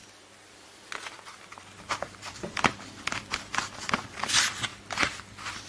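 Irregular small clicks and taps with a brief scrape, from fingers handling a clear plastic lid and pressing painted eye pieces into blobs of putty on it, over a faint low hum.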